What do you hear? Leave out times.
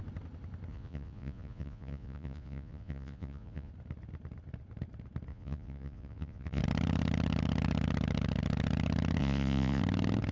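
Harley-Davidson Forty-Eight's air-cooled 1200 cc V-twin through Vance & Hines exhaust pipes.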